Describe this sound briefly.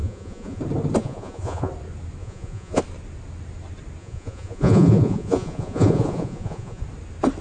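Oil palm fresh fruit bunches being thrown down one after another.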